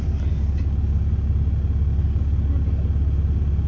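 Inside an Alexander Dennis Enviro400 double-decker bus on the move: a steady low engine and road rumble that does not rise or fall.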